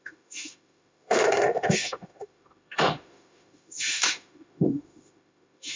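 A few separate knocks and clicks, the loudest about a second in, with short hissing sounds in between, from a person moving about and handling whiteboard markers.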